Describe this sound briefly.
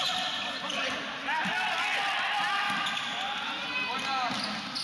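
Game sound of basketball in a large echoing gym: the ball bouncing on the court amid players' and spectators' shouts and calls.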